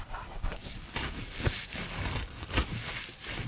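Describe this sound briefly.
Scouring sponge scraped and rubbed close to a Blue Yeti microphone, in dense scratchy strokes.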